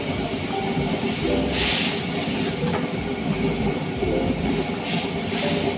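Water heating in a metal wok, a steady hiss and rumble, with two brief splashing bursts, about two seconds in and near the end, as slabs of raw pork belly are lowered in to parboil.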